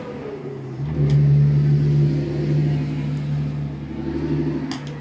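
A motor vehicle engine running with a steady low hum that swells about a second in and eases off near the end, with a few sharp clicks shortly before it fades.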